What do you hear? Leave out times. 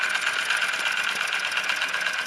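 Twin-cylinder live steam engine model running fast.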